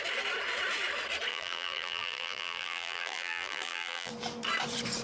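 Desktop vinyl-cutting plotter running: a steady whirr, then about three and a half seconds in its motors start driving the carriage with a low buzzing tone and a few sharp clicks.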